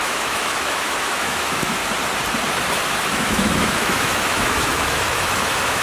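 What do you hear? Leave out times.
Rain falling steadily: an even, unbroken hiss of rain on the surroundings.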